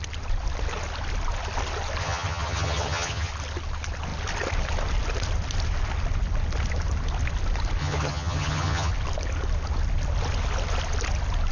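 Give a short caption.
Outdoor field noise: water splashing and lapping with a steady low wind rumble and many scattered clicks and knocks.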